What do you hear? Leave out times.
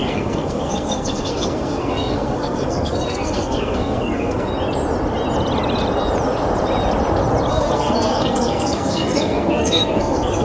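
Songbirds chirping and singing over a steady low rumble from a distant freight train rolling away.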